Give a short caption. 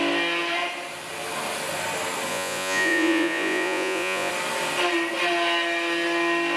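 CNC milling machine (MillStep PA1070V3 Z300) thread-milling an aluminium block: a steady whine of several tones from the spindle and axis drives.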